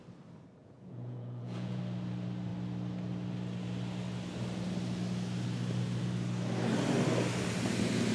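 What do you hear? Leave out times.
PDQ Tandem Surfline rollover car wash machine working over the car, heard from inside the cabin.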